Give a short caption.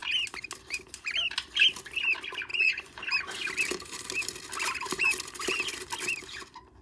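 Lovebird chicks in a wooden nest box squawking in rapid, near-continuous chatter of short calls.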